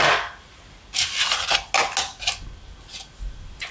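A soft rustle, then about five short crisp clicks and snips over a second and a half, from a rhinestone strip sheet and scissors being handled on a tabletop.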